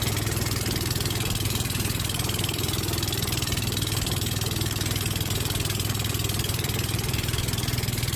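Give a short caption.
Wooden longtail boat's engine running steadily under way, a constant low hum, with the rush of water along the hull.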